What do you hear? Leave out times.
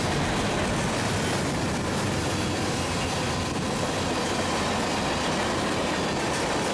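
A freight train's tank cars and boxcars rolling past close by: steel wheels running and clattering on the rails, a steady unbroken rolling noise, with a faint steady squeal on top.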